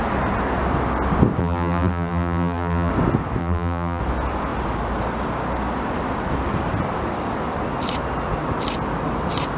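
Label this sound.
road traffic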